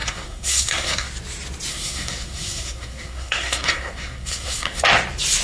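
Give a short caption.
Pages of a thick textbook being turned by hand: several paper rustles and flaps.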